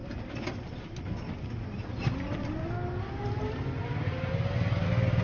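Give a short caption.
Riding inside a small open vehicle: its motor tone dips early on.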